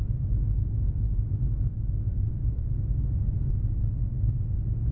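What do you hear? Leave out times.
Jet airliner cabin noise from a window seat beside the engine during takeoff: a loud, steady low rumble of the jet engines.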